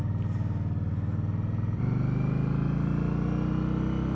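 Indian Scout's V-twin engine running while riding at a steady speed. About two seconds in, the engine pulls harder, its pitch rising steadily as the bike accelerates in gear.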